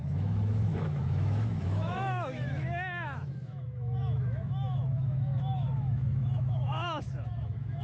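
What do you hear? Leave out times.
Off-road 4x4 engines revving hard under load across several short clips, with people's voices shouting over the first one.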